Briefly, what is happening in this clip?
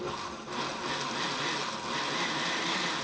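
Countertop blender with a glass jar pureeing chunky cooked strawberry compote into a smooth sauce.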